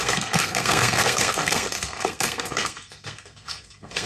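Crinkly plastic snack packet of Bombay mix being pulled open: a dense crackling rustle that dies away to a few scattered ticks about three seconds in.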